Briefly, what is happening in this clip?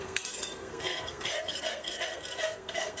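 Hand file rasping in quick back-and-forth strokes on a freshly sand-cast aluminium part held in a vise, in two runs of strokes, over a steady hum.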